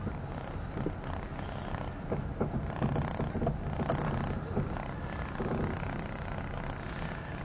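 Car running at low speed, its engine and tyre rumble heard from inside the cabin as a steady low drone.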